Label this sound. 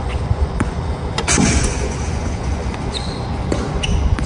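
ball machine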